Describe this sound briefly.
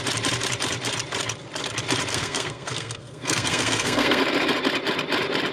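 Outsole stitching machine running, stitching through a rubber lug sole and welt with a rapid, steady mechanical clatter.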